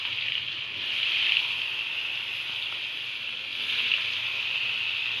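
Tempe pieces deep-frying in a wok of hot oil, a steady sizzle just after they go in.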